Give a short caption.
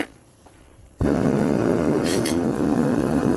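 Metal objects clinking and clattering in scattered knocks.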